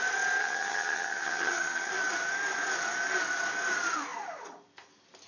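FIRST stand mixer's motor running with a steady high whine as its beater kneads a heavy batch of coarse sausage mince. It is switched off about four seconds in, and the whine drops away as the motor winds down.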